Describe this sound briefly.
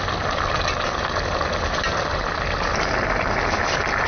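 Fish heads and Malabar spinach curry sizzling and bubbling in an aluminium pot on a clay stove, a steady hiss throughout.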